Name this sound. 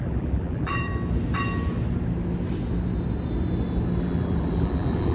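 streetcar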